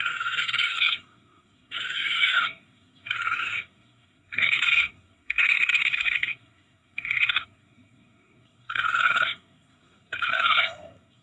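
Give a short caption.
Civet calls used as a hunting lure.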